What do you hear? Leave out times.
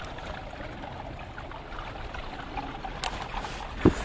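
A small stream running steadily.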